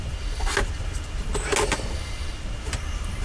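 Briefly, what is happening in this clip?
A knife knocking sharply on a chopping board as peppers are cut: four sharp knocks.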